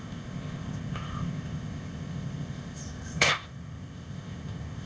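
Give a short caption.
A steady low hum.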